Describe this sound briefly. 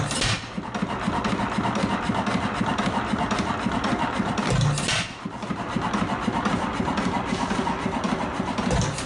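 IHC 3 HP vertical screen-cooled engine running on its hit-and-miss governor.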